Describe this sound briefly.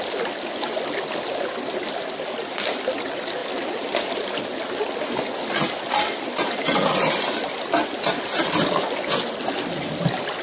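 Shallow creek trickling steadily over stones, with scattered scrapes and clacks of a shovel digging paydirt from the stream gravel.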